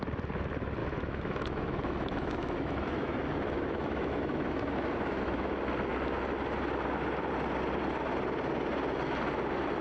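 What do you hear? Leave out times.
Westland EH101 Merlin helicopter, its three turbine engines and rotors running close by in a loud, steady drone.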